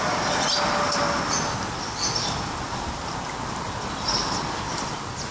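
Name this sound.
bird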